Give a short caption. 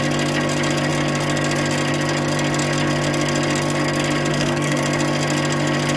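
Industrial refrigeration plant running: a steady machine hum with several constant tones over a dense noisy bed.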